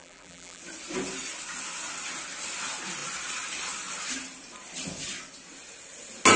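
Kitchen tap running into a steel sink as dishes are rinsed by hand, starting about half a second in and easing off near the end. A sharp clatter of dishes follows just before the end.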